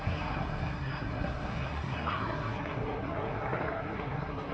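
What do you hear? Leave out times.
Engines running, with distant voices calling.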